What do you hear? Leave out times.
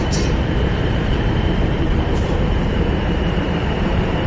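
A DEMU passenger train running along the track, heard from its open doorway: the steady drone of the train and its wheels on the rails.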